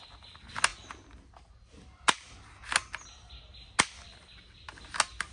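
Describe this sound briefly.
Plastic toy revolver clicking as its trigger and hammer are worked.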